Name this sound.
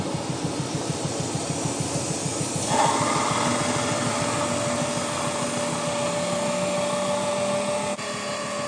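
belt grinder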